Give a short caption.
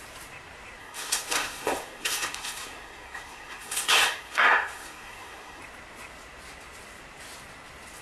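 Sharp snipping clicks of cutters going through dried flower stems, in pairs.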